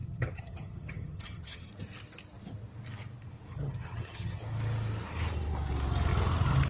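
Street ambience: a low traffic rumble that swells over the last couple of seconds, with scattered light clicks and knocks.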